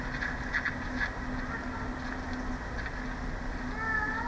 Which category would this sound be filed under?
Soundscapes > Nature